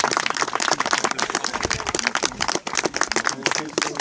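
A small audience applauding: scattered, uneven hand claps from a group of people.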